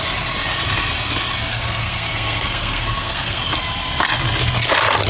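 Motorized toy train engine on a plastic turntable playset: a steady small-motor and gear whir with a few single clicks. About four and five seconds in come louder plastic clacks and rattles.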